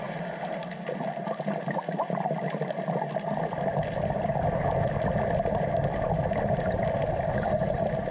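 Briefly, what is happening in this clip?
Underwater ambient noise picked up by a dive camera in its waterproof housing: a steady, muffled water rush.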